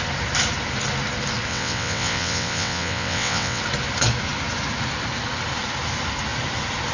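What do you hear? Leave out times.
Wooden spatula knocking and scraping against a stainless steel pot while glazed konnyaku balls are stirred, with a few short knocks.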